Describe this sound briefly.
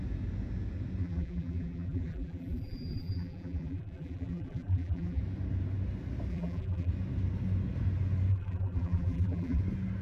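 Intermodal freight train passing.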